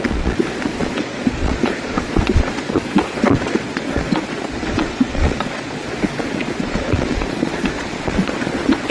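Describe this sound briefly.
A hiker's footsteps on a dirt, leaf and root forest trail.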